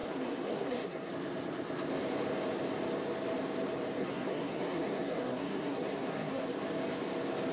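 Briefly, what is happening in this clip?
Vapor blasting cabinet at work: a loud, steady hiss of slurry jetting from the blast gun onto brake caliper brackets and bolts, over a steady machine hum.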